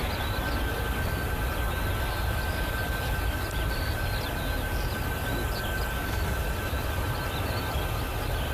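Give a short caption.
Boeing C-17 Globemaster III's four Pratt & Whitney F117 turbofan engines running at low taxi power: a steady whine over a low rumble.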